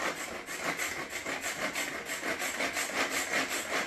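Hand-pulled manual food chopper being worked over and over, its blades chopping onions, in a quick even rhythm of about four strokes a second.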